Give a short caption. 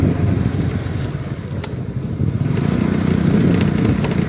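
Rough, unsteady rumble of riding along a road on a motorcycle, with wind buffeting the microphone.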